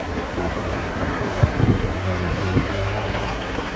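Class 37 diesel locomotive's English Electric engine running as it draws slowly closer hauling coaches: a steady low drone, strongest in the middle. Gusts of wind buffet the microphone now and then.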